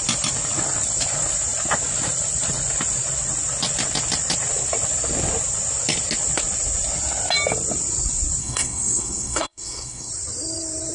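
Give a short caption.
Insects chirring in a steady high-pitched drone.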